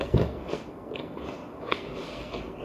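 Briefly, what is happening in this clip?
A person chewing a mouthful of pljeskavica in lepina flatbread, with many short clicks and smacks of the mouth.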